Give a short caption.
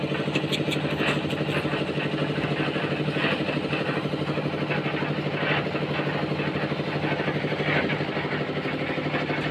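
An engine running steadily at a constant speed with a low, even hum, with scattered short knocks of construction work over it.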